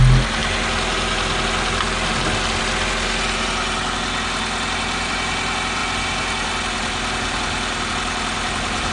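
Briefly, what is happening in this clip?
Nissan Almera N15's 1.6-litre GA16DE twin-cam four-cylinder engine idling steadily.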